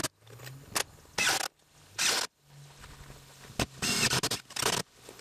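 Cordless impact driver driving screws through engineered-wood siding panels into the wall studs, in short bursts of hammering, the longest about a second long near the end. A faint low hum runs underneath.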